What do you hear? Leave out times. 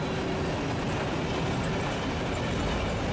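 Freight cars of a Norfolk Southern manifest train rolling past at speed: a steady rumble of steel wheels on the rails.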